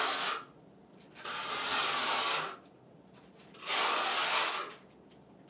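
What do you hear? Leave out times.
Notched trowel scraping across wet thinset mortar on tile backer board overhead, combing in trowel lines.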